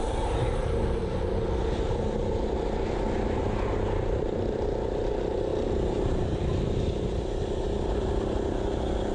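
Wind and road noise of a ride on the move: a steady, heavy rumble with a hum that drifts slowly lower in pitch. A few sharp clicks come near the end.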